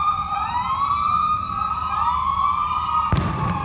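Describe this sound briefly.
Several CHP and sheriff's patrol car sirens wailing at once, their slow rising and falling sweeps overlapping out of step.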